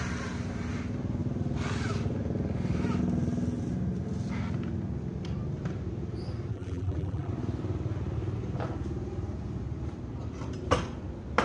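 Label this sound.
hammer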